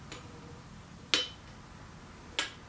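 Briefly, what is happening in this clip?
Stainless steel cocktail shaker being capped: a few sharp metallic clicks and clinks.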